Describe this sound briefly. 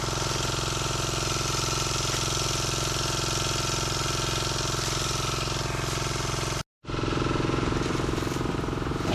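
A small engine running steadily at an even pitch.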